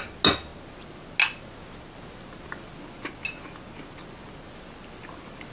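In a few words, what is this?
spoon stirring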